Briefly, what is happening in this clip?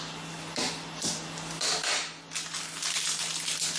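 Oven-baked paper liner rustling and crinkling as it is peeled bit by bit off a cooked meatloaf by hand.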